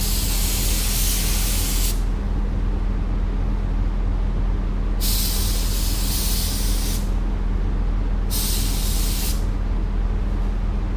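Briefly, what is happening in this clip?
DeVilbiss GTi gravity-feed spray gun spraying primer: its air hisses in four separate spells as the trigger is pulled and let go. A steady low hum runs underneath.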